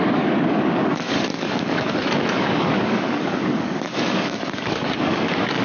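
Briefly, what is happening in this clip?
Fireworks display: a dense, unbroken barrage of shell bursts and crackle, with many sharp bangs over it.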